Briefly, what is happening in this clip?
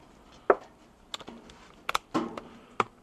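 A power drill with an Allen socket runs in short bursts, backing out the cam cover bolts on a Harley Ironhead Sportster engine case.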